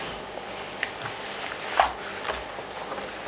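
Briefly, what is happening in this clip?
A few faint, separate clicks and taps over quiet room tone.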